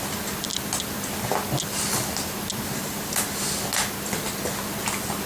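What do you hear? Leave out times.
A French bulldog biting and chewing at a bunch of dandelion stems.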